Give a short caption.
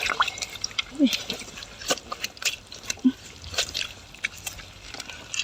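Gloved hands digging in wet mud beneath a crust of dry, cracked soil: faint, irregular wet squelches and small clicks of mud and crumbling clods.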